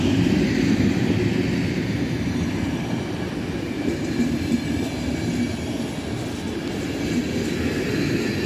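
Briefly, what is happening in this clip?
Locomotive-hauled passenger train rolling past along a station platform.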